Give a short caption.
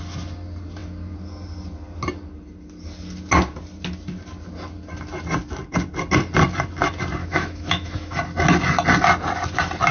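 A restored lever-type can opener, the hooked-blade kind rocked up and down by hand, cutting open a tinplate can lid.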